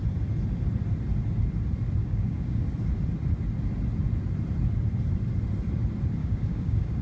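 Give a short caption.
Steady low rumble inside a Boeing 737-900ER's cabin on approach: jet engine and airflow noise heard from a window seat over the wing, with a faint high steady whine above it.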